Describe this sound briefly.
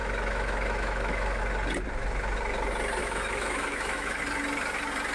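Mitsubishi Canter dump truck's diesel engine idling steadily while the raised tipper bed is lowered.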